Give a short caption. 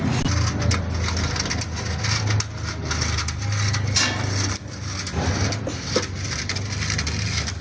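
Irregular knocks, clicks and rustles from handling a room cooler's side frame and wire mesh on a stone floor, over a low steady rumble.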